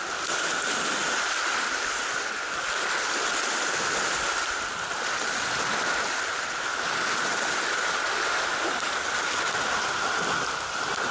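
Sea waves washing in and drawing back, the rush of water swelling and fading every two to three seconds.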